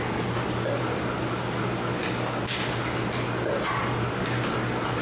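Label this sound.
hand taps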